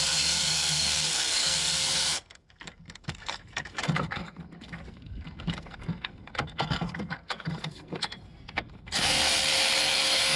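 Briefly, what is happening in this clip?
Electric power driver spinning a bolt out of the engine-mount bracket through a long socket extension.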